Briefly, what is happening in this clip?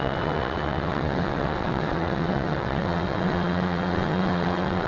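Onboard sound of an RC model plane's electric motor and propeller running, a steady whine over rushing wind.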